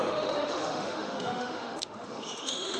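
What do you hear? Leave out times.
A volleyball being struck several times during a rally, with sharp slaps over the steady noise of the hall.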